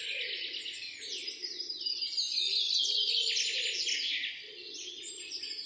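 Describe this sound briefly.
Birds chirping and twittering in a dense chorus that swells and fades in slow waves.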